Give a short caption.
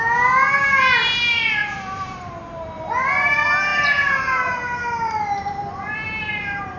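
Two domestic cats yowling at each other in an aggressive standoff: a series of long, wavering, drawn-out cries that rise and fall in pitch.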